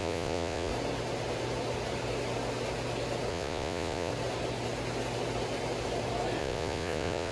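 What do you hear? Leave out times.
Steady machinery noise in a chassis dyno cell: an even roar with a low hum underneath.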